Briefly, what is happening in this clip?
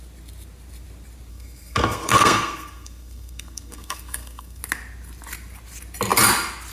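Slime and small items being handled in a glass dish: four separate short handling sounds in a quiet room.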